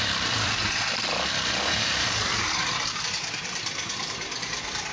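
Small scooter engine running at idle; its low note drops in pitch and fades early on, leaving a steadier, quieter hiss. It is idling while its battery reads a charging voltage.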